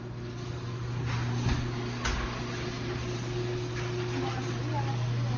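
A steady low mechanical hum with a fainter steady tone above it, broken by a couple of short knocks or clicks about one and a half seconds in.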